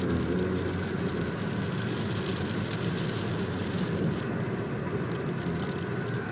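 Steady road noise inside a car's cabin moving at highway speed, with rain hitting the windshield.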